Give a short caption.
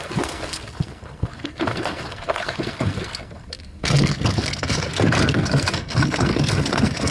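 Water splashing and sloshing as a hooked bluefish thrashes at the surface beside the boat and is hauled out, with many sharp knocks.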